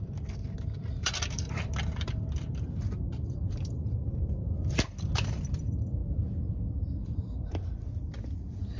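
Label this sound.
hammer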